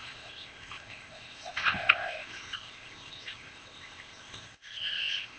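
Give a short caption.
Yellow-vented bulbuls at a nest with chicks.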